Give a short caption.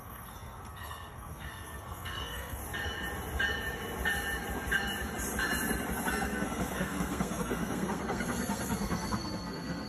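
NJ Transit Multilevel commuter train coming along the far track: a rumble of steel wheels on rail that builds as it comes close.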